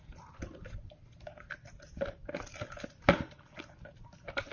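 Spinach leaves being crushed and kneaded by hand in water in a plastic dipper: irregular crunching and crinkling, with one sharper knock a little over three seconds in.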